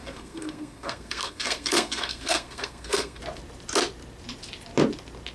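Phillips screwdriver backing out the screw of an aluminium iMac's RAM access panel, a string of light clicks and taps about every half second to a second as the screw turns and the metal panel is handled.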